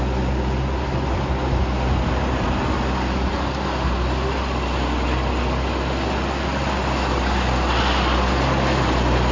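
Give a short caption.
Engine of rice harvesting machinery running steadily under a constant mechanical din, with three short hissing rushes in the later part.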